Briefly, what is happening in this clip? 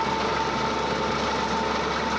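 Borewell drilling rig running steadily during drilling: a constant engine drone with a steady high tone over it.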